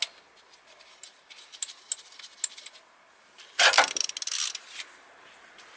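Light metallic clicks as a small bolt is set back into an ignition coil by hand, then a dense burst of metal clattering just after the midpoint as a ratchet with a socket extension is picked up and brought onto the bolt. A few sparse clicks follow.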